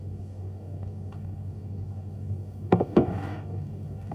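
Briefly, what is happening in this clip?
A steady low hum.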